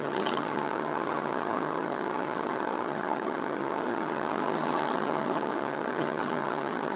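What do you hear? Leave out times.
Steady road and tyre noise of a car cruising at about 30 mph, heard from inside the cabin, with a few faint ticks.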